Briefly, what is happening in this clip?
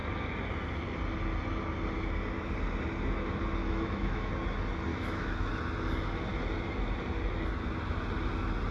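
Heavy diesel engines of a snow-removal snowblower and dump truck running steadily with a low drone.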